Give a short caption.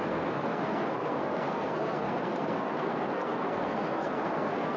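Steady rushing noise of water and wind heard aboard a harbour sightseeing boat under way.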